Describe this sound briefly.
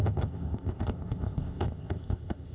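Fireworks display.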